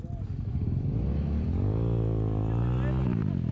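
A motorcycle engine revving: the revs climb for about a second, hold steady, then cut off abruptly about three seconds in.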